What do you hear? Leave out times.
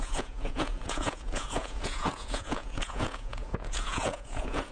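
A chunk of freezer frost bitten and chewed right at a clip-on microphone.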